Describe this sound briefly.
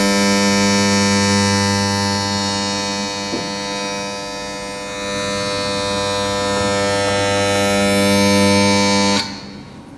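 A steady buzzing hum with many overtones that swells and eases in loudness.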